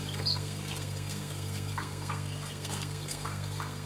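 A few faint, high peeps from baby quail and chicken chicks, mostly in the first half-second, over a steady low hum.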